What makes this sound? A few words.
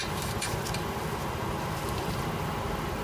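nuts and washers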